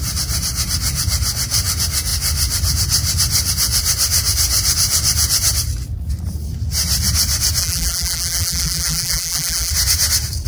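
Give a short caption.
Wheat grain and soil being shaken back and forth in a hand sieve (chhalni), a rapid rhythmic scraping rasp as the soil is sifted out of the gathered wheat.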